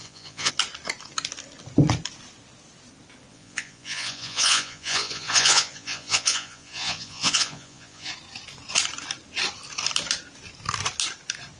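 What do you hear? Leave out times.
Knife blade shaving slices off a block of bar-soap remnants pressed together: a crunchy scrape with each cut.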